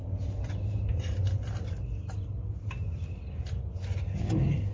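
Light rubbing and scraping with a few small clicks as a gloved hand works a cartridge oil filter into its housing on an ATV engine, over a low steady hum.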